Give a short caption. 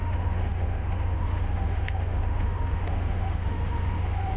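Steady rain pattering and crackling on an umbrella close to the microphone, over a strong steady low rumble.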